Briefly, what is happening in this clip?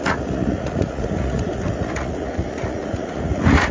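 Iwatani compact butane burner running steadily under a grill rack, with scattered small crackles and pops from a thick wagyu sirloin steak sizzling on it. Low rumbling swells come and go.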